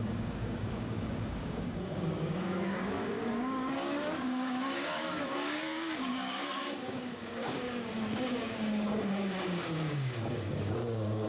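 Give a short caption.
Race car engines revving hard through a cone slalom.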